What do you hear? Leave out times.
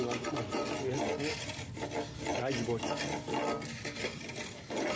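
Curved iron blade scraped along a wooden handle in a series of uneven, rough strokes, shaving off bumps and splinters so the handle won't hurt the palm.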